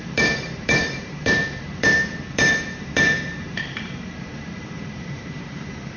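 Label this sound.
hammer on anvil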